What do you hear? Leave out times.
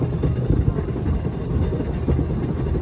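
Schynige Platte rack railway train running: a steady low rumble with constant irregular rattling from the carriage.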